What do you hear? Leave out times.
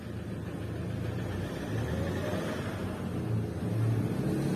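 A motor vehicle passing close by.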